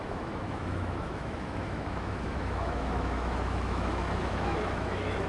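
A van's engine running at low speed close by: a steady low hum that grows louder about half a second in. Passers-by are talking over general street noise.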